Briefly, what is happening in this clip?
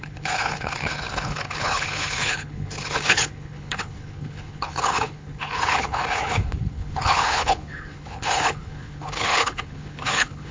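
Flat metal spoon scraping and shaving thick frost build-up off the inside walls of a freezer, a run of gritty scraping strokes.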